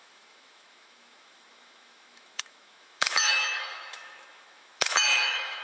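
Two suppressed shots from a Colt 9mm AR-15 carbine with a YHM Sidewinder suppressor, its can wetted with a little water, about two and a half and four and a half seconds in. Each shot is a sharp crack followed at once by the clang of the bullet hitting a steel plate, which rings out and fades over about a second and a half. The plate's ring is a lot louder than the gunshot.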